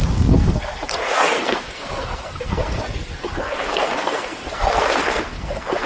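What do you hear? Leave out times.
Creek water sloshing and splashing in uneven surges, as from someone wading.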